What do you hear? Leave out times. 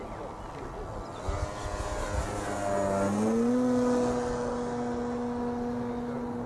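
Electric motor and propeller of a radio-controlled model glider in flight.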